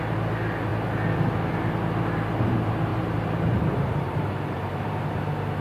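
Doosan DX140 wheeled excavator's diesel engine running steadily as the machine works, digging sand with its bucket; the engine note shifts slightly about four seconds in.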